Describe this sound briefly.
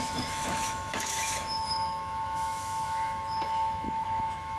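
Sri Lanka Railways railbus, a road bus converted to run on rails, moving slowly along the track.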